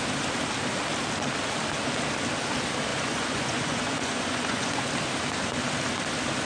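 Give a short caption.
Steady rain falling, with many separate drops ticking on nearby surfaces.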